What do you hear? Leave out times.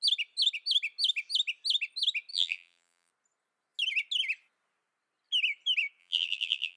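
Northern mockingbird singing.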